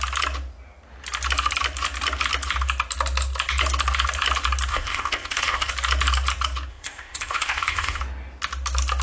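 Fast typing on a computer keyboard, a dense run of key clicks that breaks off briefly about a second in and twice more near the end.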